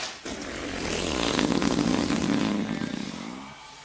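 A long, low fart lasting about three seconds, swelling and then trailing off.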